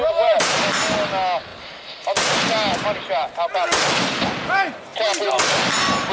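Rifle shots from AR-15-style rifles, fired slowly and deliberately: about four sharp cracks, one every second and a half or so, each ringing out through the woods.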